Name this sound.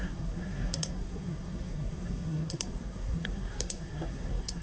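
computer mouse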